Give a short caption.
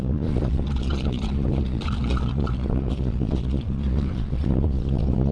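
Wind buffeting the microphone, a steady loud rumble, with the scratchy rustle and clicks of hands rummaging through a fabric duffel bag.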